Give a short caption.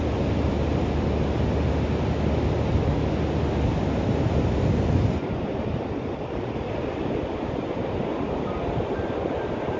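Steady wash of surf with wind rumbling on the microphone.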